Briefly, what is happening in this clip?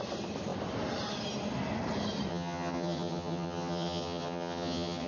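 Double-stack intermodal freight train's well cars rolling past, steel wheels clacking over the rail joints in a steady repeating rhythm.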